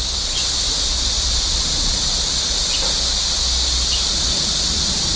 新街溪, Dayuan Dist. - On the river bank
On the river bank, Stream sound, Birds sound, Cicada cry, traffic sound, The plane flew through
Dayuan District, Taoyuan City, Taiwan, 26 July 2017